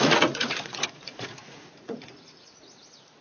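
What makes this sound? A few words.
footsteps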